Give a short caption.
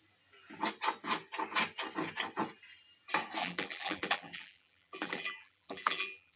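A metal spoon scrapes and clinks against an aluminium pot while fish pieces are turned in hot oil.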